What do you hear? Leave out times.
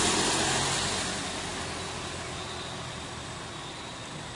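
Road traffic: motor vehicles passing by, each swelling and fading away.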